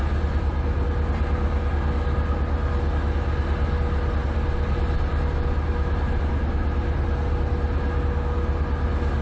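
Ship's engine drone: a steady, deep hum with a few constant higher tones above it, no change in pitch or level.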